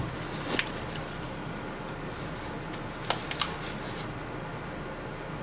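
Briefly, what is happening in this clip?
Long cardboard shipping box handled and turned onto its edge on a workbench.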